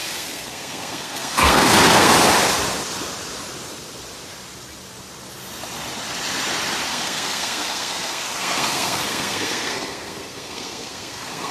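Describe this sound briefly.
Small waves breaking and washing up onto a sandy beach.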